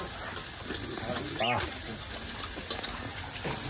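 A man's short 'aah' of enjoyment while eating, about one and a half seconds in, over a faint crackling hiss with a few small clicks.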